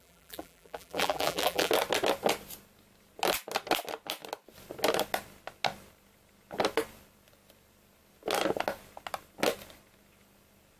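Plastic dessert cup with a foil lid crackling and clicking as it is turned in the hands, in five or so short bursts of rapid clicks with pauses between them.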